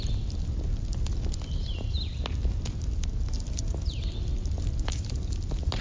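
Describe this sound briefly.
Small computer fan running on the rim of an aquarium, blowing across the water surface: a steady low rumble of moving air with scattered light crackles and clicks.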